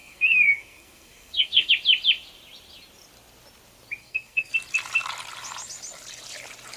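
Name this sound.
bird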